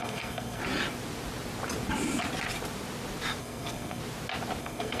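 Light plastic clicks and taps as push-button caps are handled and pushed into a Toyota Ipsum heater control panel, scattered one by one, with a quick run of clicks near the end.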